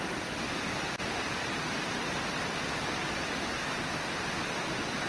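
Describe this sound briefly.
The Brooks River rushing through Brooks Falls: a steady, unbroken roar of white water with no pauses or changes.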